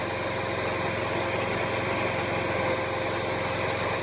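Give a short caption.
Small gasoline engine of a Struck RS196 tracked mini tractor running steadily, its pitch holding level.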